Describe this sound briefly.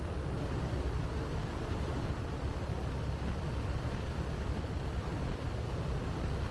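Steady drone of a C-130H's four Allison T56 turboprop engines heard from inside the aircraft, with a strong deep hum underneath.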